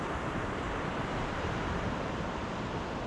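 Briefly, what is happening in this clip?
Steady rush of tyre and wind noise from a car driving along a road, with no distinct events.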